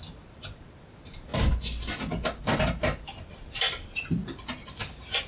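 Irregular sharp clicks and knocks as a stacked circuit board is rocked and pulled to unplug its pin-header connector from the board below. The loudest knock comes about a second in.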